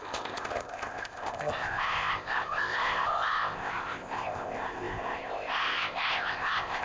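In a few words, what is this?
crowd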